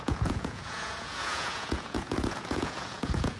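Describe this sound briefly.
Fireworks display: aerial shells bursting in quick successions of bangs.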